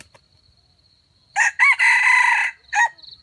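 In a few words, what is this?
rooster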